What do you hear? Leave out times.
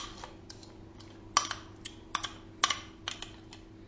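A metal spoon scraping thick cake batter out of a glass mixing bowl, its edge clicking against the glass a dozen or so times at uneven intervals, over a faint steady hum.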